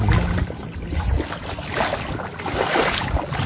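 Shallow seawater sloshing and splashing around a wader's legs and hands, in irregular bursts, with wind buffeting the microphone.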